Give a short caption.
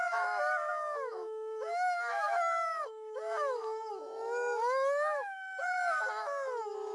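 Two Alaskan Malamutes howling together, their long notes overlapping and sliding up and down in pitch.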